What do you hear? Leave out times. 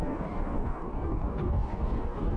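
Rolls-Royce RB211-524 jet engines of a Boeing 747-400 freighter running at low power, a steady rumble and hiss.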